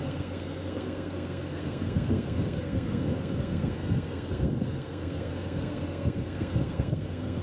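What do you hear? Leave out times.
Diesel engine of a yellow rail-mounted track maintenance machine running steadily with an even low hum.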